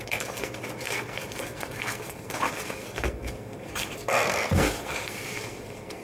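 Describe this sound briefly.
Foil trading-card pack wrapper crinkling and being torn open, with scattered handling clicks.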